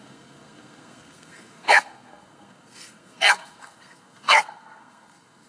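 A dog barking three short, sharp barks, about two seconds in, at three and a half seconds, and a second later: play barks while wrestling with another dog.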